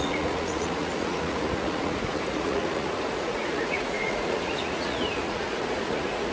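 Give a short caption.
Steady rushing outdoor background noise, with a few short bird chirps scattered through it.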